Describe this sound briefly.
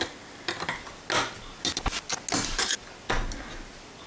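LEGO bricks being handled and assembled with metal tweezers: irregular plastic clicks, taps and knocks as pieces are picked up, set down on the tabletop and pressed together, with a few louder thuds.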